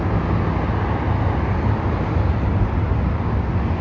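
Steady traffic noise from a busy multi-lane highway, cars and trucks passing continuously with a constant low rumble.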